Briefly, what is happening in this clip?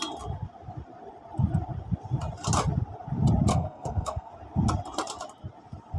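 A tin geometry box being handled and turned over by hand: light metallic clicks and taps, with soft thumps of handling, over a steady faint hum.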